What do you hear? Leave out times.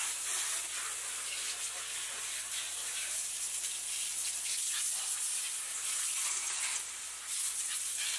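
Garden hose spray wand jetting water into a Vespa scooter's open engine bay, rinsing the engine and the plastic well around it.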